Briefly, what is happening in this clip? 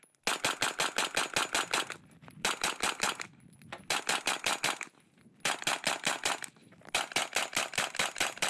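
A 9mm AR-pattern carbine (Colt upper) fired semi-automatically as fast as the trigger can be pulled, working through a 100-round Beta C-Mag drum.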